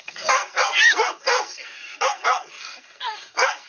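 A dog barking repeatedly, a run of short barks about two a second.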